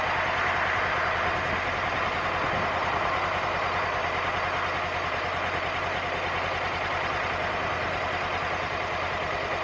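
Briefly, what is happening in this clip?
2016 Honda CB500X's 471 cc parallel-twin engine idling steadily.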